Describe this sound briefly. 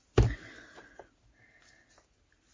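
Paper scraps being torn and handled, in a few short scratchy tears with sharp clicks among them and quiet gaps between.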